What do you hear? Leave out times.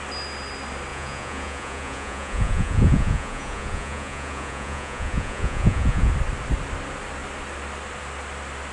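Pencil writing a word on notebook paper.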